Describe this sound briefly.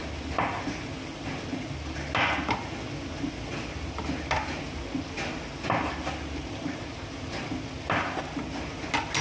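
Kitchen knife slicing tempe on a plastic cutting board.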